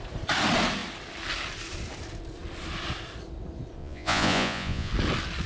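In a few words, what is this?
pellets pouring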